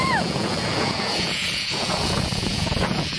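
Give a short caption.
Zipline trolley running along a steel cable while the rider's wind rushes over the camera microphone, a steady rumbling hiss.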